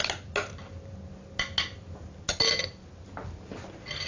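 A spatula knocking and scraping against a glass mixing bowl as cake batter is poured out into a bundt pan: a handful of short, sharp clinks, the loudest about two and a half seconds in with a brief ring.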